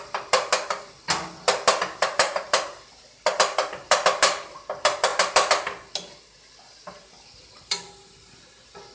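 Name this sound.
stirring spoon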